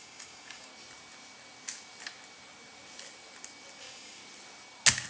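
A 3x3 Rubik's cube being turned by hand, with faint scattered clicks of its layers, then a loud thump near the end as the solve finishes.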